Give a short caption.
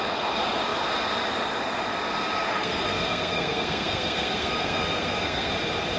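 Steady whine and rush of a running military jet turbine on an airfield ramp, several high whine tones held over a broad rush.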